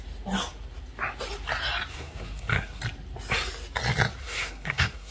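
Boston terrier making short, irregular snorts and huffs of breath while play-biting and mouthing a person's hand during rough play.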